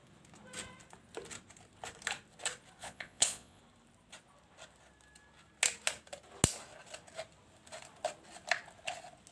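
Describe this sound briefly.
Small scissors snipping through the thin plastic wall of a soft-drink bottle.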